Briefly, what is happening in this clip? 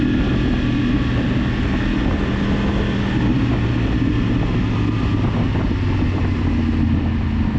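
Yamaha R1 motorcycle engine heard from an onboard camera, running at fairly steady revs with small changes in pitch.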